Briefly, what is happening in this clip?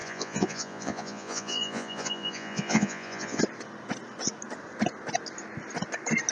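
Computer keyboard typing: a run of faint, irregular keystrokes.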